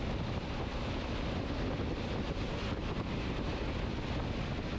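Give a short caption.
Steady rush of wind over the microphone of a motorcycle ridden at about 60 mph, with the bike's engine droning underneath at an even pitch.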